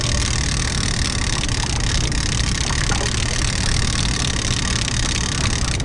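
Spinning fishing reel being cranked, with faint ticking over a steady outdoor hiss and low rumble.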